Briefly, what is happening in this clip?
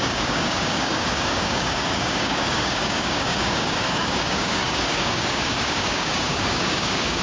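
Brandywine Falls pouring down, heard as a steady, even rushing of falling water.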